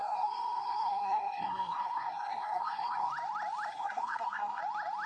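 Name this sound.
siren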